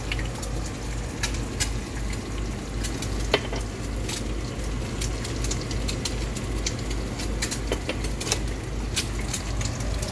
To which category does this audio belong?
Sound effects > Objects / House appliances